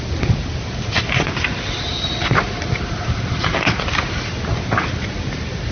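Magazine pages being turned by hand: soft paper rustles and flicks, one page turn about a second in and another about three and a half seconds in, with a fainter rustle near the end.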